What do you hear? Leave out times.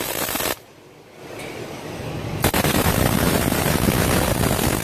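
MIG welding arc crackling as short welds fix a steel backup bar to the test plates.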